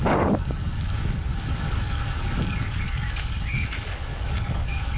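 Wind rumbling steadily on the microphone while riding a bicycle along a road.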